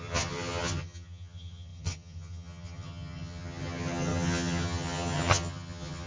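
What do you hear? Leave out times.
Low rumble of passing road traffic, swelling and fading several times, with a few sharp clicks.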